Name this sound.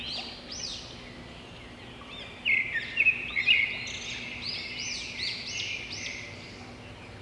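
birds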